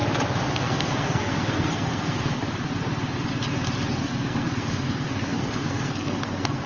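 Steady low rumbling outdoor background noise with a few faint ticks, cutting off abruptly at the very end.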